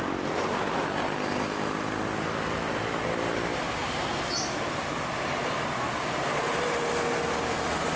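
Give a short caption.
Tour buses' engines running and revving as they pass, the engine note rising and falling, over the noise of road traffic and motorcycles.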